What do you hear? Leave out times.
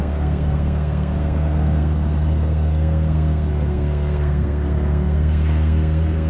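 Boat's outboard motor running at a steady, even pitch as the boat moves along.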